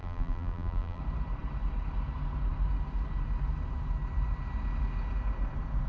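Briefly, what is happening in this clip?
A stopped vehicle's engine idling, heard from inside the cabin as a steady low rumble.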